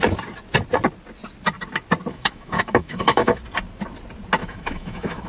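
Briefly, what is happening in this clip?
Intermittent metallic clicks, clinks and knocks as the height-adjuster lever, its slotted sector plate and pliers are worked against a Honda HRU196 lawn mower's deck.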